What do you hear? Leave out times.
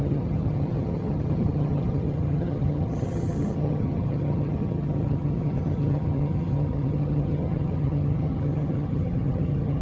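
MTR Tsuen Wan Line M-train running, heard from inside the car: a steady rumble of wheels and car body under a howl of several steady tones from the traction equipment.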